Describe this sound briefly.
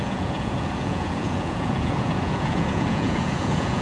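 A diesel locomotive hauling a long train of covered hopper wagons passes at speed: steady engine and rail noise.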